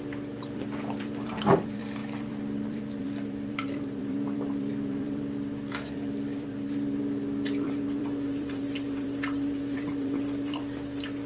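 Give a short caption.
Close-miked chewing and mouth sounds of a person eating, with many small wet clicks over a steady low hum.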